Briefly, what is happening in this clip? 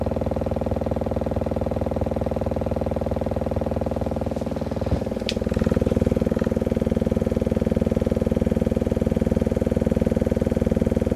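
Homemade subwoofer playing a 20 Hz test tone.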